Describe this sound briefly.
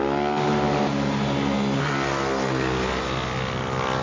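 Motorcycle engines revving and passing through corners, one bike after another, their pitch rising as they accelerate.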